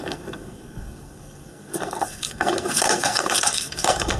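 A plastic compact cassette and its hard case being handled: a run of sharp plastic clicks and small rattles with some rustling, starting about two seconds in.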